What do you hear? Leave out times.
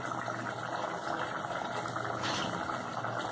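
Pot of beef curry with onions and tomatoes boiling hard over a high gas flame: a steady bubbling and sputtering as its water is being cooked off.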